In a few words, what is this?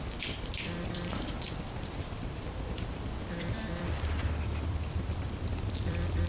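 dog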